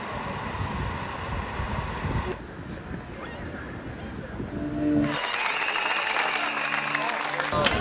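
Outdoor street and crowd ambience with indistinct voices, broken by abrupt cuts about two and a half seconds in and again about five seconds in, with a short humming tone just before the second cut.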